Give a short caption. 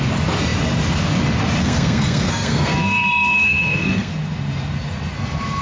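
Loaded coal hopper cars rolling past on steel wheels, a steady low rumble of wheels on rail. High-pitched wheel squeals come and go over it.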